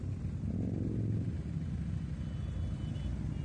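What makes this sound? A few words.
motorcycle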